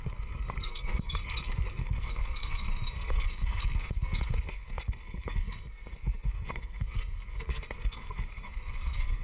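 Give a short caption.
Downhill mountain bike clattering and rattling over a rough, rocky dirt trail at speed, with wind and rumble on the microphone.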